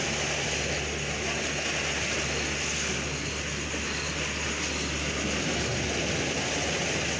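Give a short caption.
A steady, loud mechanical drone with a low hum under an even rushing noise, like an engine running close by.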